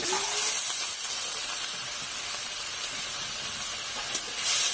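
Spice paste frying in hot mustard oil in an aluminium kadai, with a steady sizzle. It hisses loudly about half a second in and again near the end as water is splashed into the hot oil.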